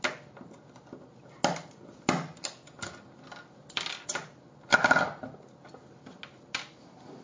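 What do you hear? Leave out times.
Irregular small clicks and light taps of metal and plastic parts being handled, about nine in all.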